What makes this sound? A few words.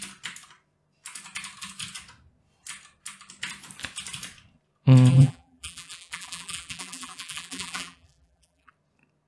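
computer keyboard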